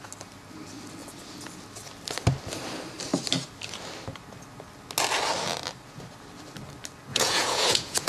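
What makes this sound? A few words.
plastic wrap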